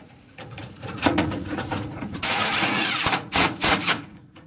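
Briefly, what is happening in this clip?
Handling noise from work inside a furnace cabinet.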